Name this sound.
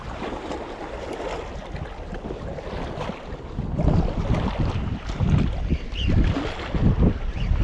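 wind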